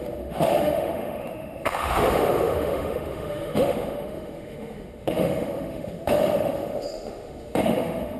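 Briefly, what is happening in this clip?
Padel rally.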